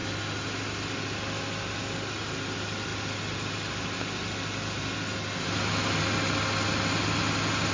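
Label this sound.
engine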